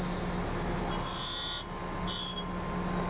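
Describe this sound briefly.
Reid surface grinder with its 60J grinding wheel running with a steady hum and grinding the edge of a steel part.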